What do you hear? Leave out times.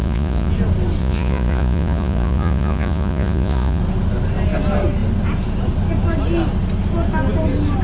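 City bus running, a steady low rumble of engine and road heard from inside the passenger cabin, with faint voices in the background.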